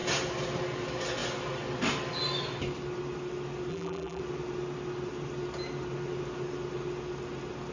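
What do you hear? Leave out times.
Portable electric cooktop humming steadily under a stainless saucepan of water heating to a simmer.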